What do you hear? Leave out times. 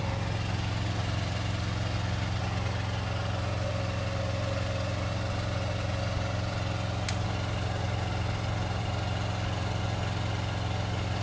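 Vehicle engine idling with a steady low hum.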